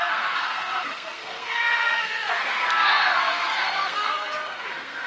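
Several voices shouting and calling out over one another, from players and people around the pitch, loudest about halfway through.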